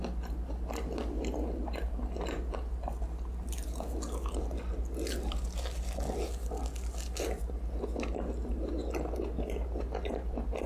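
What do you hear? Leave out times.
Close-miked chewing of soft cream-filled sponge roll cake: wet, irregular mouth sounds and lip smacks.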